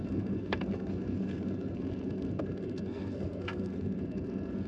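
Fishing charter boat's engine running with a steady low hum, with a few faint clicks scattered through it.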